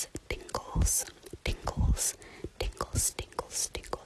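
Close-miked whispering broken up by sharp clicks and a few soft low thumps.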